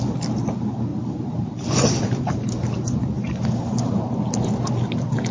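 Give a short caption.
A small dog chewing bits of ham, faint and close: a run of small wet clicks and smacks from her mouth.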